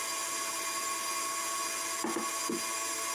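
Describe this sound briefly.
KitchenAid stand mixer motor running steadily, its wire whisk beating cheesecake filling, with a constant whine.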